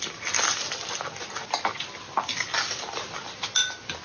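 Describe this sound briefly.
Close-miked eating: chewing.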